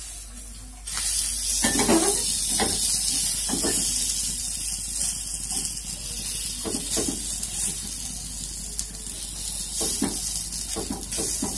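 Banana pancake batter sizzling in a small nonstick mini pan. The sizzle starts suddenly about a second in, with a plastic rice paddle scraping and knocking against the pan several times.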